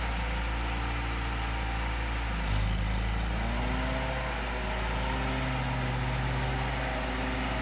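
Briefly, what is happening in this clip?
Ford GT95 lawn tractor's engine running steadily as it drives.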